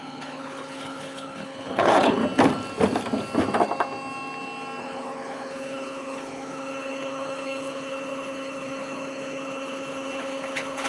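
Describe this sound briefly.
Battery-electric rear-load rubbish truck (Manco ElectriCat 8.0) running its electric motor and hydraulics, a steady hum made of several fixed tones. Over it come three loud spells of rattling and clatter as recycling bins are tipped into the rear hopper.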